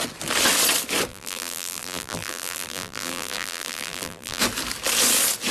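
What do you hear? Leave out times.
A slime-filled plastic bag squeezed in the hands, giving sparse crinkles and small clicks. After a short break, foam-bead slime (floam) is kneaded and pulled, a loud, dense crackling crunch that runs on without letup.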